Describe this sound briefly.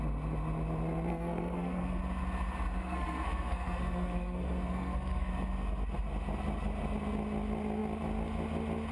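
Racing car's engine at full throttle, heard from the open cockpit.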